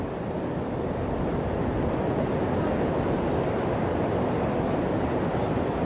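Steady rush of wind and sea surf at the shore, slowly growing louder.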